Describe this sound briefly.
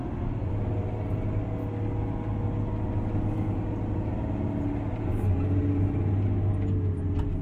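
Diesel engine of an off-road haul truck running steadily, heard from inside its cab, with faint scattered rattles.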